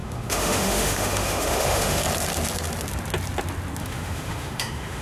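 Oil sizzling on a hot griddle as sorghum hotteok fry; the sizzle gets suddenly louder about half a second in. A few sharp metal clicks come later, as steel hotteok presses are set down and pressed onto the griddle.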